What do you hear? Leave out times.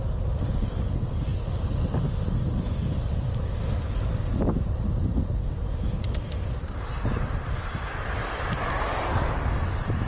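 Wind buffeting the microphone of a helmet-mounted camera on a moving bicycle: a loud, steady low rumble.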